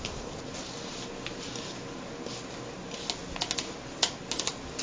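Light, sharp clicks and taps: a few scattered ones, then a quick irregular run of them in the second half.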